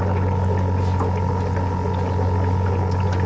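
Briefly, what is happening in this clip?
Steady hum from a small electric motor on an aluminum fishing boat, even in pitch and level, with a few light taps over it.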